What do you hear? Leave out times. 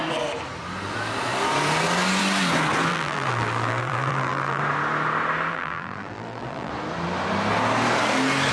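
Renault Sport cars, among them a Mégane 3 RS and a Renault 5 Turbo, accelerating hard away one after another, about six passes in all. In each, the engine note climbs and falls back at each upshift before rising again.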